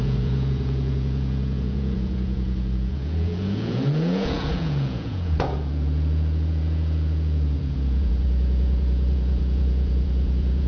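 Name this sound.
car exhaust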